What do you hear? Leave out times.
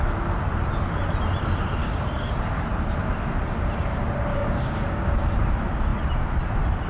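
Outdoor ambience: wind buffeting the microphone as a steady low rumble, with faint bird chirps now and then.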